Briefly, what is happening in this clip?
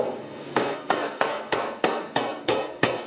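Sledgehammer striking a welded steel plate over and over to knock welding slag off the weld beads.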